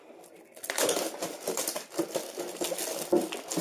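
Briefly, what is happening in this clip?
Clear plastic shrink wrap crinkling and tearing as it is stripped off a metal Yu-Gi-Oh collector's tin, with light metallic clinks and taps as the tin is handled.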